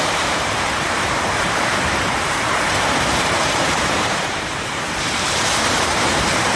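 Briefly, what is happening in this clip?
Small waves breaking and washing up on a sandy beach.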